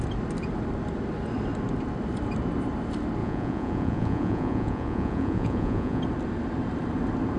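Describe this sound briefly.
Steady low rumbling noise of a passing thunderstorm.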